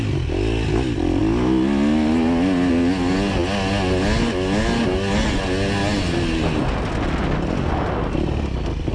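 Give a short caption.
GasGas motocross bike's engine being ridden hard on a dirt track, revving up and down over and over, its pitch climbing and dropping with the throttle and gear changes.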